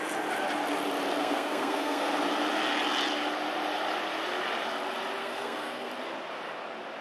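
Super Pro race trucks' engines running hard together on the oval, their pitch sinking slowly over the first few seconds and the sound growing a little fainter near the end.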